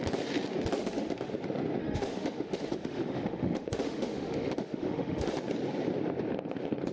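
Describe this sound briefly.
New Year's Eve fireworks and firecrackers going off all over town: a continuous rumble of distant bangs and crackling, with many sharper reports.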